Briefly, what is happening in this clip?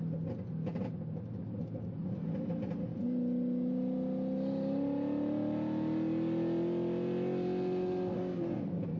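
Chevrolet Corvette C5's 5.7-litre V8 through a Corsa exhaust, driving at steady low revs for most of the time.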